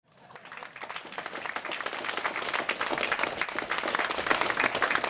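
A group of people clapping hands in applause, fading in from silence just after the start and building louder.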